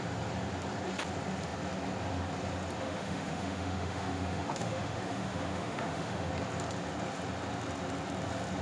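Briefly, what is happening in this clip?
Stovetop cooking in a nonstick frying pan: a steady hum and hiss while a potato mixture is stirred with a spatula.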